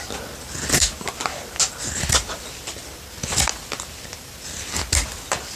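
Carving knife slicing thin shavings from the bowl of a wooden spoon blank, a string of short, crisp cuts at irregular intervals. Each cut takes off a high spot to thin the bowl down.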